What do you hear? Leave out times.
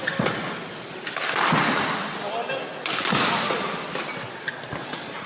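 Badminton rally.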